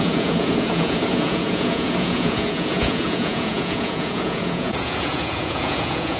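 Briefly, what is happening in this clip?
Tractor-driven maize sheller running steadily as dried cobs are threshed.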